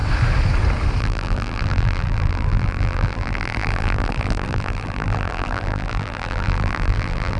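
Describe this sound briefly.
Wind buffeting the microphone of a camera on a mountain bike riding down dirt singletrack, with tyre noise and occasional clicks and rattles from the bike over the trail.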